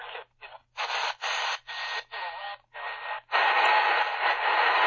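Tecsun PL-380 portable radio's speaker as the set is tuned step by step up the medium wave band: short bursts of hissy reception, each cut off by the receiver muting between steps, about two a second. About three and a half seconds in it settles on 690 kHz, giving steady noisy AM reception with a thin steady whistle.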